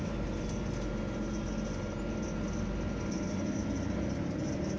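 Volvo DH12D 12.1-litre six-cylinder diesel of a B12BLE bus running loud and steady, heard from inside the cabin near the rear.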